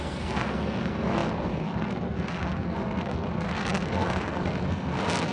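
F-16 fighter jet flying a display pass, its jet engine noise loud and steady throughout.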